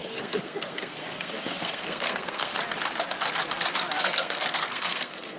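A live-steam garden-scale model train passing close by: a hiss of steam from the locomotive about one and a half seconds in, then rapid clicking and clatter of the wagons' wheels over the rail joints and points, stopping shortly before the end.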